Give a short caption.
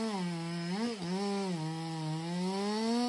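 Two-stroke chainsaw running at cutting speed while it saws into the base of a thick tree trunk, its engine note wavering up and down under the load.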